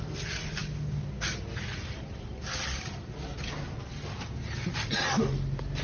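A person coughs once, loudly, about five seconds in, over a steady low hum.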